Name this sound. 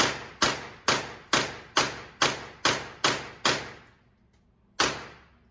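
gunshot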